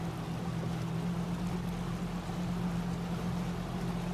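A boat motor running steadily, a constant low hum with no change in pitch.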